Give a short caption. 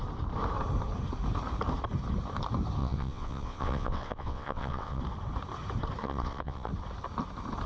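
Kona Honzo ESD hardtail mountain bike rolling fast down a dirt trail: a steady rumble of knobby tyres on dirt, roots and rocks, with the bike rattling and wind buffeting the camera's microphone.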